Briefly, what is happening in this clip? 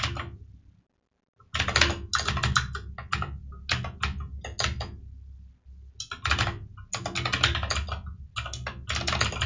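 Typing on a computer keyboard.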